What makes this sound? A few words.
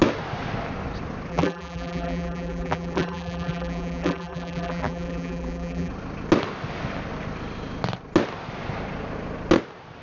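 fireworks cake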